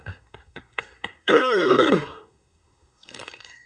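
A man drinking from an aluminium energy drink can: small clicks and sips at the rim, then a short voiced sound from his throat that falls in pitch, about one and a half seconds in. Faint gulping follows near the end.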